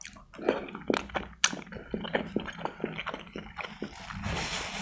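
Close, wet chewing of a boiled pelmeni dumpling: a quick run of soft mouth clicks and smacks. About four seconds in, a paper napkin rustles.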